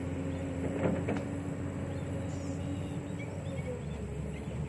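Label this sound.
motor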